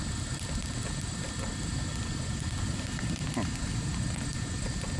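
Wood campfire burning and crackling, with a few sharp pops over a steady low noise.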